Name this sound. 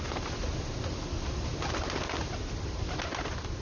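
bird wings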